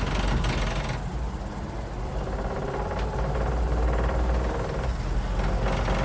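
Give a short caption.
1929 Ford Model A mail truck's four-cylinder flathead engine running at low speed in the cab, with a steady low rumble and the truck's inside sliding door rattling along with it.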